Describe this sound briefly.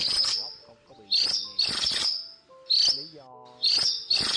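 Minivet calling.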